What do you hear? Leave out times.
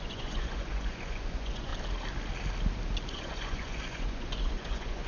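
Canoe being paddled: repeated paddle strokes swishing and splashing.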